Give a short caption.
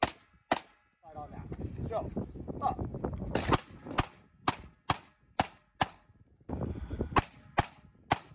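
Pistol shots. First a single shot.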